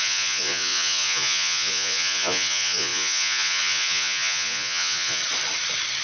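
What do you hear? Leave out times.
Small fish and aubergine sizzling as they fry in a metal kadai, stirred with a metal spatula that scrapes and knocks against the pan.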